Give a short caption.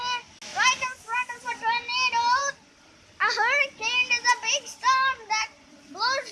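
A child's high-pitched voice talking in quick bursts, with a faint steady hiss of heavy rain beneath it in the pauses.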